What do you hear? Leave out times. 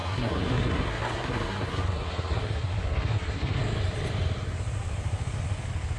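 KTM Adventure motorcycle's single-cylinder engine running while being ridden, a steady low rumble with no big changes in revs.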